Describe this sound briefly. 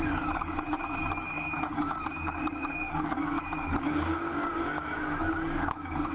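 Off-road race car's engine running hard at speed, heard from inside the cockpit, its pitch shifting a little as the throttle changes.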